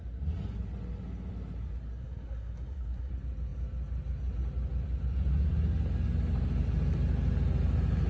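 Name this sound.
tractor engine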